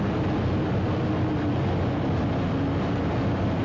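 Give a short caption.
Paulistinha P-56C light plane's four-cylinder air-cooled engine and propeller running steadily, heard loud from inside the open-framed cockpit as the plane rolls along the runway.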